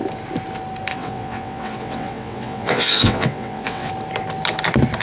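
Socket wrench ratcheting as it tightens a ground wire's ring terminal onto a battery's negative post: scattered small metal clicks, a short, loud run of ratcheting about three seconds in, and a few sharper clicks near the end.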